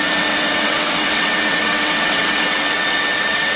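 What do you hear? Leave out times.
CNC router spindle milling parallel grooves into an acoustic panel board, with the dust-extraction suction running: a loud, steady whine and rush, with a high tone that comes and goes.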